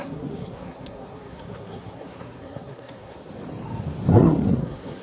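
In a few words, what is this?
wind noise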